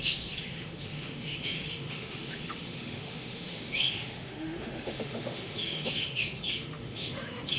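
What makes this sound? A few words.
chicken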